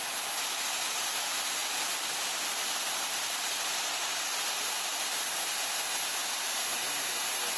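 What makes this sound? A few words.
CNC router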